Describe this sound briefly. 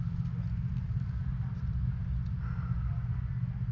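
An engine running steadily: a continuous low rumble.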